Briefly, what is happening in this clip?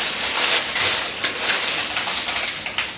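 Rustling and knocking of rummaging through a kitchen cupboard and handling a plastic packet.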